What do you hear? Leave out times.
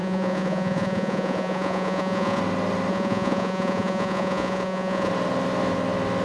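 Detroit Diesel engine of a 1978 P&H 300A hydraulic truck crane running at a steady speed.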